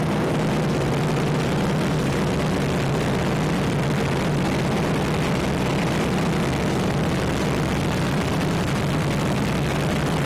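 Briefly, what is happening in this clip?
North American T-6 Texan's nine-cylinder Pratt & Whitney R-1340 radial engine and propeller droning steadily, heard from inside the cockpit over a loud rush of air.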